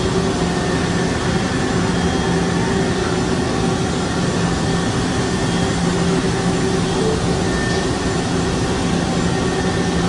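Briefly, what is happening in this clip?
Mazak Integrex e-1600V/10S multi-tasking machine running steadily, a hum with a low drone and a faint high whine.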